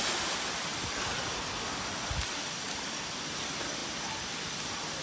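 Steady hissing wash of water splashing in a swimming pool, with one low thump about two seconds in.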